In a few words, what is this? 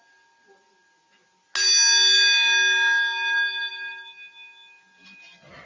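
bell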